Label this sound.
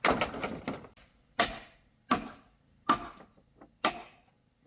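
tool striking bamboo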